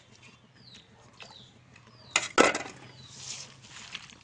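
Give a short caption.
Wet, squishy rustling of a hand mixing raw snakehead fish pieces into sliced onion and spice paste in a metal karahi.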